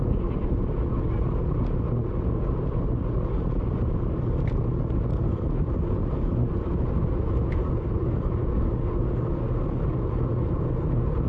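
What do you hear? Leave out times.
Steady rush of wind and road noise on a bike-mounted action camera's microphone while riding at speed.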